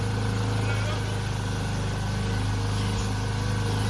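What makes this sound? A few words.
boat engine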